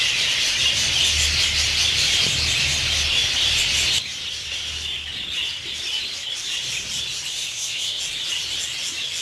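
Dense, steady twittering chatter of a flock of budgerigars, many birds at once blending into a hiss-like warble. It drops suddenly to a quieter level about halfway through.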